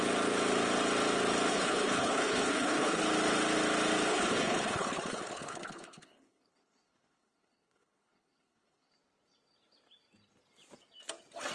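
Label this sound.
generator engine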